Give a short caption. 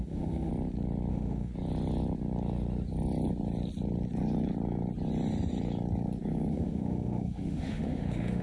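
Domestic cat purring steadily, a low continuous purr that pulses in a regular rhythm with its breathing.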